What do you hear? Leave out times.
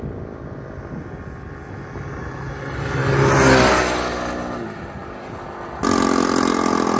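150cc scooter engines running at speed.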